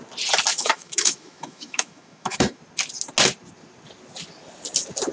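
Craft supplies being unpacked and handled: irregular clicks, taps and short rustles of packaging. A louder rustle comes at the start and a few sharp clicks follow about two and a half seconds in.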